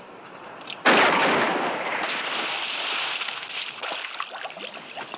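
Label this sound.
water splash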